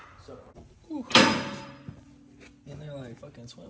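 A single loud bang, something hard struck or slammed, with a short ringing tail that dies away within about a second, a third of the way in. Faint voices come before and after it.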